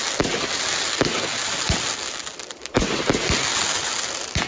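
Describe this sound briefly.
Jorge Fireworks Sajgon 49-shot consumer firework barrage firing.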